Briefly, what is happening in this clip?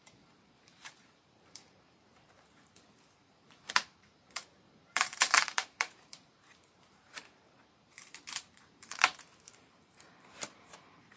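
Thick, paint-coated pages of a Dylusions A4 art journal being turned by hand: scattered paper rustles, flaps and light taps.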